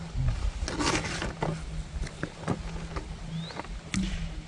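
A few sharp knocks and taps, the loudest two near the end, with short rustling sounds between them.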